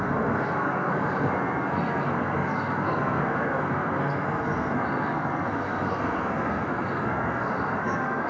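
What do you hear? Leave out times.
Steady outdoor ambient noise, with faint short high chirps scattered throughout.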